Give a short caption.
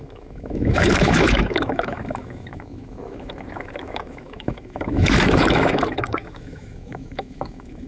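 Water sloshing and gurgling around a camera held underwater against a ship's hull.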